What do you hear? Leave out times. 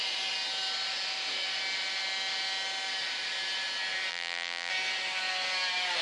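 A small high-speed electric rotary tool runs continuously as it trims material out of a model aircraft wing, with a steady whine and hiss.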